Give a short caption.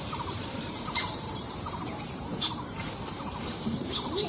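Steady high-pitched insect trill throughout.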